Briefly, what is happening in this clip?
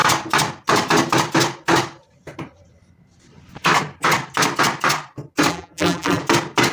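Pneumatic nail gun firing nails into wooden cabinet panels.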